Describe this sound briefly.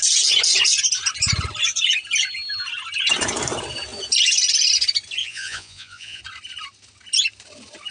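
A flock of budgerigars chirping and warbling.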